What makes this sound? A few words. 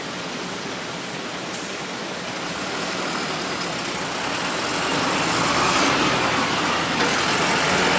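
traffic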